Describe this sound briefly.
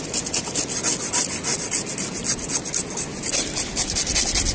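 A broad knife blade scraping the scales off a whole trout on a wooden board, in quick repeated strokes.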